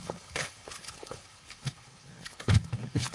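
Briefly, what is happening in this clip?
A freshly landed pike thrashing in a boat.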